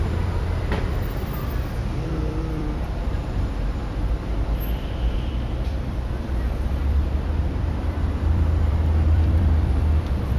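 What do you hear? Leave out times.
City street traffic.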